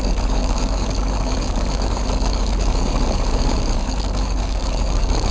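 Powered parachute engine idling steadily on the ground, a constant even running with no change in speed.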